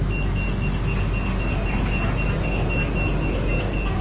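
Door-closing warning on a monorail train: a quick run of short, high beeps at one pitch while the car doors and platform screen doors slide shut, over the train's steady low hum.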